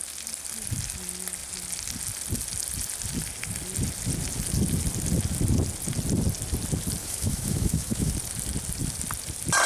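Egg and drumstick curry sizzling in a pot over a wood fire, a steady hiss, with irregular low bumps as spice powder is sprinkled in. A short louder sound near the end.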